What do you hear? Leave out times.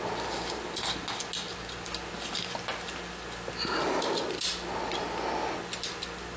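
Small clicks, scraping and rustling of plastic and metal parts handled by hand as coil springs and a plunger are fitted into a cheap plastic airsoft pistol's frame.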